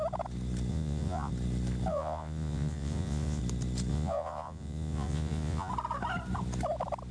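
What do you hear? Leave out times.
Turkeys gobbling, about seven short warbling gobbles spread through the clip, over a steady low drone.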